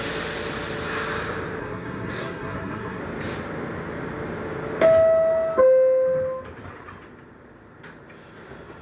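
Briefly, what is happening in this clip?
Inside an R62A subway car.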